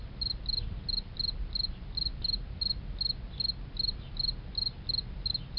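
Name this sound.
cricket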